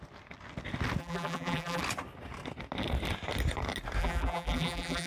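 Scattered clicks, knocks and scraping from hands working on an e-bike's front wheel and disc brake. The sounds get busier from about halfway in.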